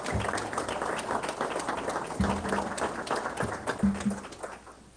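Audience applauding: a dense patter of hand claps that fades out near the end, with a few dull thumps along the way.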